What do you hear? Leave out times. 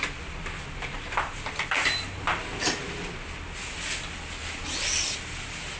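BG65 Titanium badminton string being pulled and woven through a racket on a stringing machine: short swishes of string drawn through the frame and across the main strings, mixed with scattered clicks and knocks from the clamps and frame.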